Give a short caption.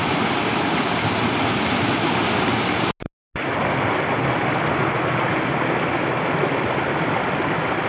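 Shallow forest stream cascading over rocks in a small waterfall, rushing steadily.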